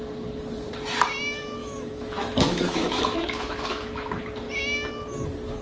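A kitten meowing twice, short high-pitched mews, while milk glugs and splashes out of a tipped-over carton into a plastic tub. A single sharp knock comes a little under two and a half seconds in, over a steady faint hum.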